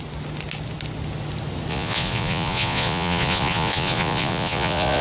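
Low steady hum slowly fading in, with scattered sharp crackles and pops like the surface noise of an old recording. Just before the end a bell-like ringing tone of several steady pitches begins.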